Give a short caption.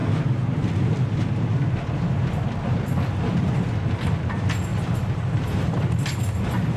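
Diesel railbus of the 'Ferkeltaxe' type running steadily along a branch line, heard from the cab: an even low engine drone with scattered clicks from the wheels on the track.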